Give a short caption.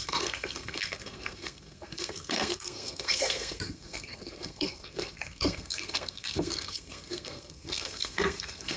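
Forks clinking and scraping against a plate while spaghetti is twirled and eaten, in irregular sharp clicks, with close-up eating sounds in between.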